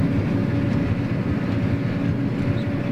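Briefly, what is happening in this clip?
Claas Lexion 8700 combine harvester heard from inside its cab while cutting and threshing wheat. Its engine and threshing machinery make a steady low rumble.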